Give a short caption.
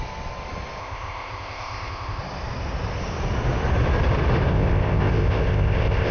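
British Airways Airbus A321-231's IAE V2500 turbofan engines spooling up to takeoff power.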